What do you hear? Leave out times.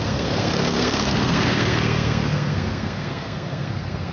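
Road traffic.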